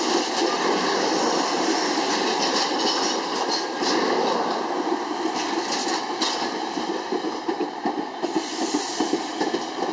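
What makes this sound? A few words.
train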